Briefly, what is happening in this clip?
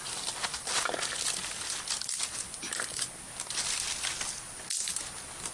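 Irregular crunching, crumpling and tearing noises made up of many sharp snaps at uneven intervals.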